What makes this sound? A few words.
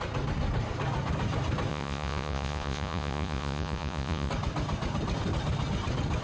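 diesel engine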